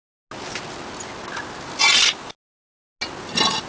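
Rusty steel leaf-spring leaves from a Model T rear spring knocking together on a concrete floor as they are handled: one sharp metal clank about two seconds in and a lighter click near the end, over faint hiss. The sound drops out to dead silence twice.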